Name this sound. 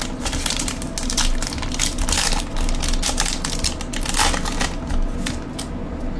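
card pack wrapper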